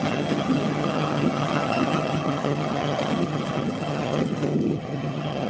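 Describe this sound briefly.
KiwiRail DC-class diesel-electric locomotive running light engine past, its EMD two-stroke diesel engine running steadily.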